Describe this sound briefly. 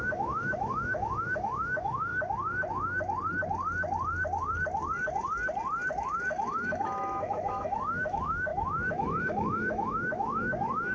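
Ambulance siren in yelp mode.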